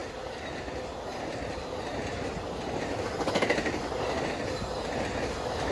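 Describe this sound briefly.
Amtrak ALC-42 Charger diesel locomotives sounding the horn in several blasts as they approach. The last blast is long and the loudest, and it drops in pitch as the locomotives pass.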